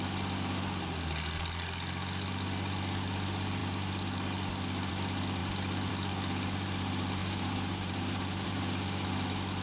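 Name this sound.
engine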